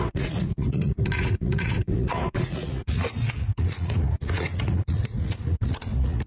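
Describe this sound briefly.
Plastic food-storage boxes and lids being handled, stacked and set down.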